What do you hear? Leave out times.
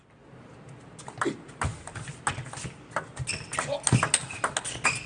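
Table tennis rally.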